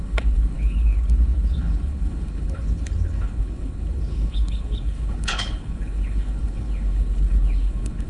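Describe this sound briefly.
Cooking sounds: a wooden spoon stirring chopped celery in a frying pan on a portable gas burner, with scattered clanks of pots, lids and bowls.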